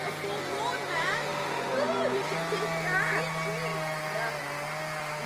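Chainsaw running steadily as it cuts into a tree trunk, its engine note stepping up slightly in pitch about halfway through.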